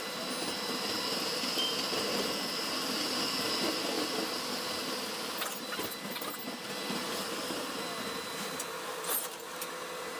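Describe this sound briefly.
Ride noise inside a moving Melbourne tram: a steady rumble of wheels on rails with a constant motor hum, and a few sharp clicks and clunks along the way.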